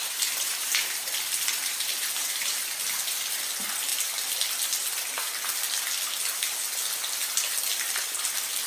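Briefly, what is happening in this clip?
Gentle rain: a steady, even hiss with scattered louder drops tapping at irregular intervals.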